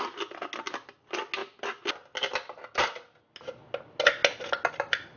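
Knife blade cutting through the thin aluminium side of an empty beer can, a dense, irregular run of sharp clicks and crinkles, rougher from about three seconds in as the cut panel is worked open.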